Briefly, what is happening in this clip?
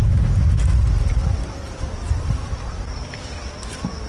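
Field ambience with a steady high insect drone.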